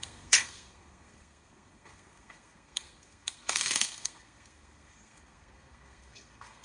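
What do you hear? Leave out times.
Airsoft guns firing.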